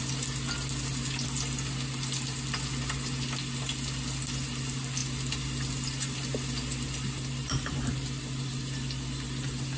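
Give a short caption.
Slices of pork belly sizzling in a frying pan, with the clicks and scrapes of tongs turning the meat.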